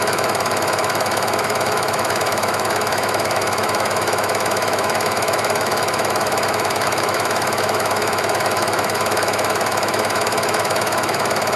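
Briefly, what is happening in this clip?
Super 8 film projector running steadily: an even mechanical whir and fast rattle of the motor and film transport.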